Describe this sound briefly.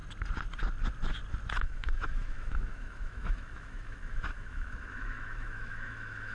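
Bass boat's outboard motor running, a steady hum, with water splashing and lapping along the hull beside the microphone.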